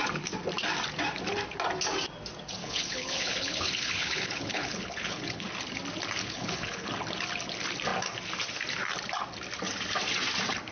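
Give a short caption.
Water running and splashing, with small knocks and clatters of handling mixed in.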